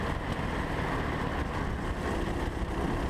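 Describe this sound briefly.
Racing kart engine running under way on track. Its note climbs slowly and drops back several times as the kart speeds up and slows, over a heavy steady low rumble.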